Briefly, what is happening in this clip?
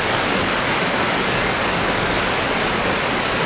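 Steady, even hiss-like noise with no distinct events.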